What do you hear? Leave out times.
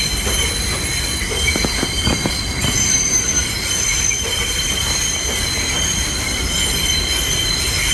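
Subway train's steel wheels squealing against the rails, a loud, unbroken high squeal of several tones held at once over a low running rumble.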